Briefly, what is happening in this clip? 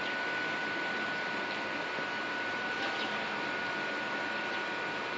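A bare, caseless desktop PC running.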